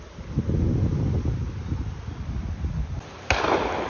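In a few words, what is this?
shotgun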